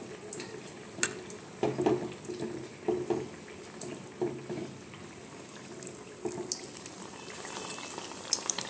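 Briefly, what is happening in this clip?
Wet squelching and scraping of a spoon and fingers working thick batter around a boiled egg half in a clay bowl, in irregular short bursts.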